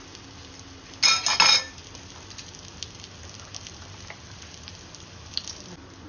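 An egg omelet frying in oil in a cast iron pan on a high flame, with a steady sizzle. About a second in there is a short, loud burst of sizzling and scraping as the steel spatula flips the omelet, and a few light ticks follow.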